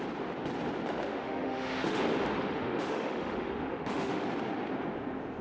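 Aerial fireworks bursting overhead: a string of sharp bangs, loudest about one and a half seconds in, over a steady background din.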